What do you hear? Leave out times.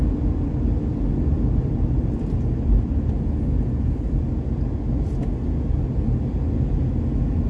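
Steady low rumble of a vehicle driving along a street among cars and motor scooters.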